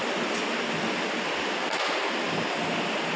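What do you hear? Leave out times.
Steady, even hiss of background noise.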